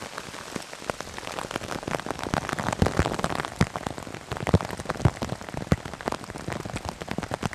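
Heavy rain falling on forest trees, a steady hiss with many loud, irregular drop taps striking close by.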